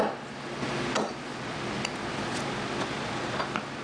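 Leather round knife cutting through leather onto a cutting board: two sharp clicks about a second apart, then a few faint ticks.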